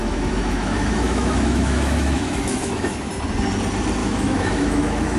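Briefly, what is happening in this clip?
Diesel engine of a city route bus driving off past the camera, a loud, steady low drone.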